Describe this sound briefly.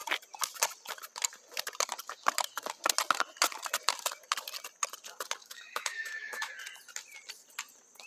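Marchador horses' hooves striking asphalt in a quick, even clip-clop as they are ridden past at a gait.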